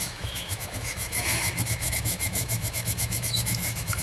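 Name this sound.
colouring on paper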